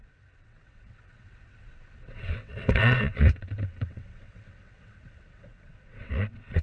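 Water rushing and slapping against a small multihull sailboat's hull while under way, with a low rumble of wind on the microphone. A cluster of sharp knocks comes about two and a half to three and a half seconds in, and two more near the end.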